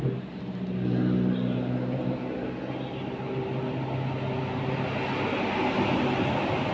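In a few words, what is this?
vehicle engine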